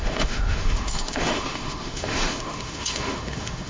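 Light metallic clinks from a Doberman's collar tags, a few times, as she stops gnawing a frozen raw pig's foot and lifts her head.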